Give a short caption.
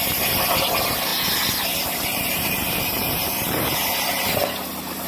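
Plasma torch of a DIY CNC plasma table cutting 5 mm mild steel: the air plasma arc gives a loud, steady hiss and crackle.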